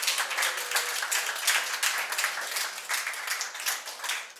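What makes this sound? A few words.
applause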